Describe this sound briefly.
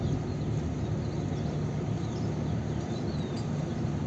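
Outdoor ambience: a steady low hum with scattered short, high chirps of small birds.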